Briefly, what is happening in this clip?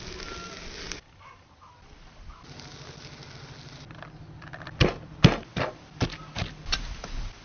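Charcoal fire crackling and duck sizzling on a grill.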